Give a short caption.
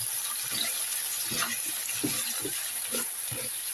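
Pork liver with chilli and garlic sizzling steadily as it is stir-fried in oil.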